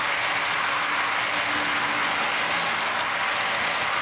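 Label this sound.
model train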